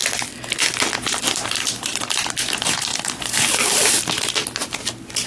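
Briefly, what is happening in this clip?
The wrapper of a Marabou milk chocolate bar crinkling and tearing as it is peeled open by hand: a run of irregular crackles.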